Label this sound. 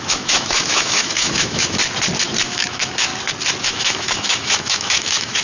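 footsteps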